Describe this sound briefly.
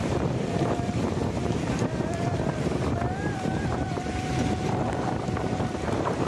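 Steady rushing noise of wind buffeting the microphone and heavy rain, recorded from the back of a moving motorcycle in a downpour, with the road noise of wet tyres and traffic underneath.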